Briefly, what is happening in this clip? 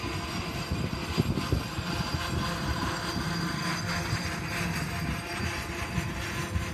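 Union Pacific double-stack intermodal well cars rolling past: a steady rumble of steel wheels on rail with irregular clatter and knocks throughout.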